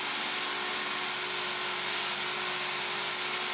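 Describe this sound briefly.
Work Sharp Ken Onion Edition electric belt sharpener running steadily with a constant motor whine, its abrasive belt grinding the spine and edges of a machete blade to round off the sharp corners.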